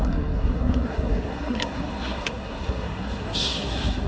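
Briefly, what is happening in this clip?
Road traffic passing, heard from inside a parked car with its door open.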